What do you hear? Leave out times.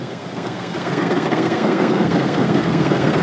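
Automatic tunnel car wash heard from inside the car: cloth brushes and water spray working over the body and windshield in a continuous noisy wash of sound.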